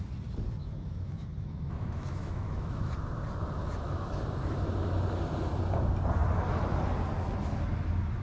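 A car driving past on the street: its tyre and engine noise swells over a few seconds, is loudest about two-thirds of the way in, then fades, over a steady low rumble.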